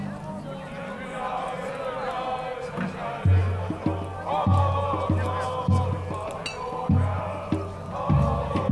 Lithuania, Kulionys, eve of heathen festival Jore
some drumming, singing, speaking landscape from the eve of heathen festival Jore
24 April, 00:30